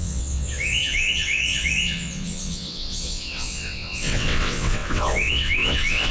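Songbirds singing: two runs of quick repeated chirped notes, with higher notes over them. A brief thump about four and a half seconds in.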